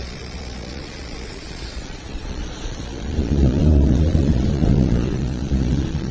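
Heavy thunderstorm rain pouring steadily onto a flat roof. About halfway through, a deep rumble of thunder swells up, rolls on for a few seconds and then eases.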